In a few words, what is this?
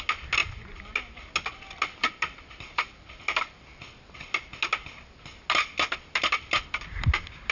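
paintball marker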